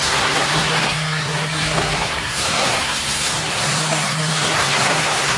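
Wind and surf noise, an even hiss that swells and eases, with a steady low hum underneath that comes in about half a second in.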